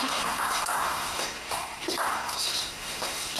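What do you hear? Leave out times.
Table tennis rallies: the ball clicking back and forth off the bats and the Stiga table in quick runs of strokes, with short pauses between points.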